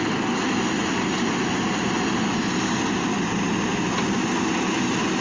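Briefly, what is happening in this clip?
JCB 3DX backhoe loader's diesel engine running steadily as the backhoe arm digs soil.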